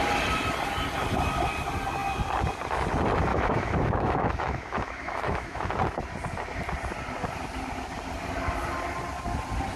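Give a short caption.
A DB Class 442 (Bombardier Talent 2) electric multiple unit running past.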